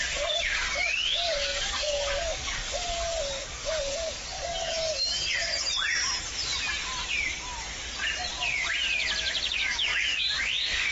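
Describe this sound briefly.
Birdsong ambience: many birds chirping and whistling.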